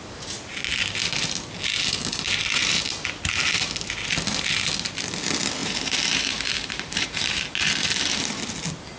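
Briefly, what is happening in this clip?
Buttered speculoos cookie crumbs being pressed into the sides of a metal tart ring with the bottom of a glass.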